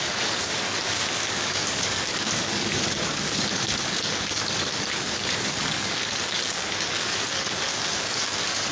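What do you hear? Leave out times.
Heavy rain pouring steadily onto a street, with low thunder rumbling now and then.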